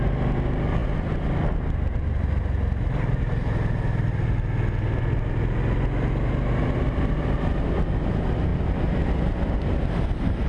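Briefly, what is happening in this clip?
Cruiser motorcycle engine running while riding, a heavy low rumble with its pitch rising and falling.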